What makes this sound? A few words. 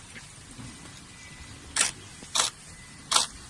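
camera shutter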